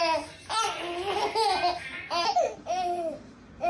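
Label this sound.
baby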